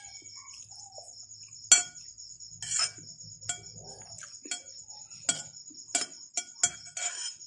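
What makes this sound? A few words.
spoon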